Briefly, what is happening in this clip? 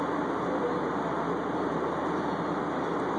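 Steady cabin noise of an airliner in flight: the constant rush of engines and airflow.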